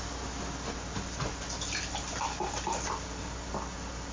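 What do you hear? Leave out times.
A dark carbonated drink poured from a bottle into glasses, fizzing and crackling in small ticks.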